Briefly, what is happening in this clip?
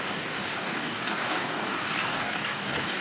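Steady wash of small waves lapping and splashing.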